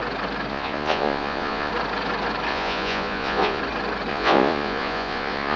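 Small car's engine running steadily, with a few knocks and clatters; the loudest knock comes about four seconds in.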